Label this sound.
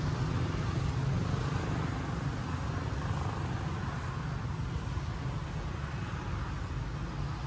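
traffic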